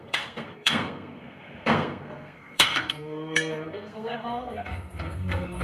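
Sharp metallic clanks of steel hand tools, a socket and breaker bar set against a car's front suspension arm, about six knocks with a ringing tail, the loudest about two and a half seconds in. A voice speaks briefly after them, and a low hum comes in near the end.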